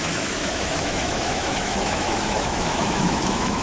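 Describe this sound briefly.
Howling wind.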